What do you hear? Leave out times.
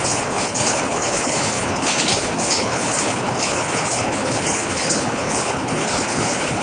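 Heavy rain falling steadily on pavement and roofs, with frequent crisp taps of drops landing close by.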